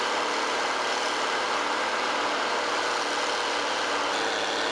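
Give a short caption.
Crawler dozer's diesel engine running loud and steady.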